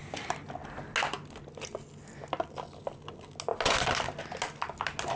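Clear plastic packaging crinkling and crackling as hands pull it off a cardboard box. The crackles come unevenly, with a louder burst about four seconds in.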